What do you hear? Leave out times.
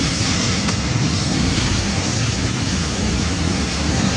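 Sea surf washing against rocks, with wind on the microphone.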